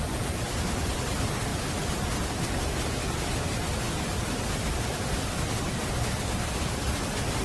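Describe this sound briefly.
Steady hiss with a low rumble and a faint steady hum, unchanging throughout, with no distinct events.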